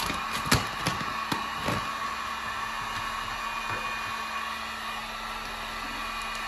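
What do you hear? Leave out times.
Electric heat gun running steadily, its fan giving a constant whine and hiss as it blows hot air onto vinyl wrap film to soften it for forming around the fridge door's edge.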